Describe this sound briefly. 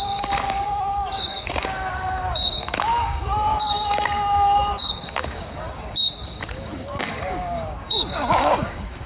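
A football team's pre-game warm-up.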